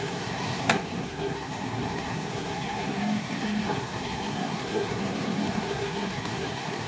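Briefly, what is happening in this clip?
Heavy diesel engine running.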